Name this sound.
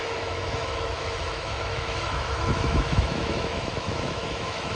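jet engine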